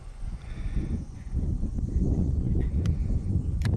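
Wind buffeting the microphone: a low, uneven rumble that grows louder about one and a half seconds in, with a couple of sharp clicks near the end.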